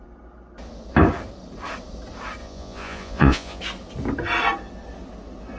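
Ceramic-coated grill plate being handled and set down on a stone countertop: two sharp knocks about two seconds apart, with lighter clicks and a short rustle of handling after them.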